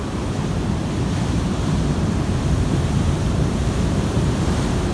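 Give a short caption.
Pacific Ocean surf breaking and foamy whitewash rushing over the shore in a continuous wash, with wind buffeting the phone's microphone.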